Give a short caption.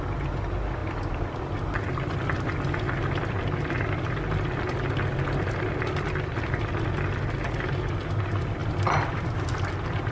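A red broth stew simmering in a nonstick frying pan.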